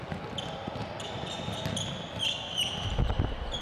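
Basketball sneakers squeaking again and again on a hardwood court, with running footsteps and a basketball bouncing, and a few heavier thumps about three seconds in.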